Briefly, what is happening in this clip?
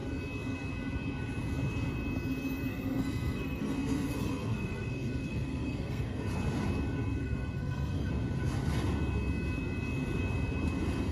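Double-stack intermodal freight cars rolling past at a grade crossing: a steady loud rumble of wheels on rail with occasional clanks. A continuous high-pitched wheel squeal runs over it.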